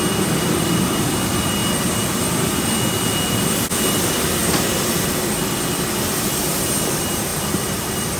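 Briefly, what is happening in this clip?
Steady whine and rushing air of a parked jet airliner heard at the aircraft door.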